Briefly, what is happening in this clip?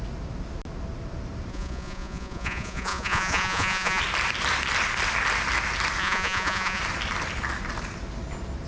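A steady low rumble of hall noise with a faint steady hum.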